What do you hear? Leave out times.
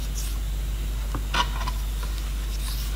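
Thick cardboard pages of a board book being turned and handled on a wooden table: scattered soft scrapes and taps.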